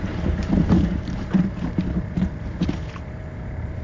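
Handling noise in a kayak as heavy braided fishing line is pulled by hand out of mangrove branches: several knocks, scrapes and rustles in the first three seconds, then quieter, over a steady low rumble.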